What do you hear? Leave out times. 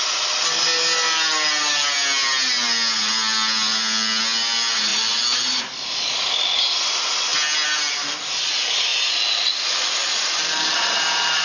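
Corded angle grinder cutting through steel sheet-metal siding, its motor pitch sagging and rising as the disc bites and eases off.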